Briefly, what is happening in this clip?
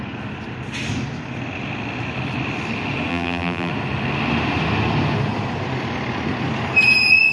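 Fire engine's siren wailing, rising and falling, as it moves off along a street. After a cut, a fire engine's engine runs as it pulls out of the station.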